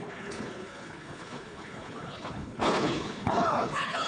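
A loud thud on the wrestling ring's canvas about three seconds in, ringing briefly in the hall, followed by shouts from the crowd.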